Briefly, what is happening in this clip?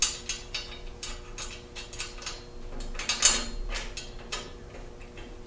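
Hand tools clicking and clinking on the metal fittings of a Farmall Super C's hydraulic pump as it is bolted back together, in irregular knocks with a few quick runs of clicks.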